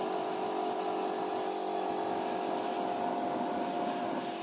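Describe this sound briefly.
Carbon build-up burning off inside an Audi A3 8L intake manifold under a hand-held gas torch: a loud, steady rush of flame jetting from the manifold.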